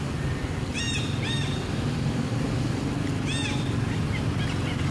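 Short, high chirping calls, about five of them, each rising then falling in pitch, some in quick pairs, over a steady low background.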